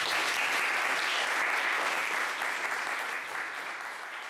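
Audience applauding, the clapping fading away steadily after its first second.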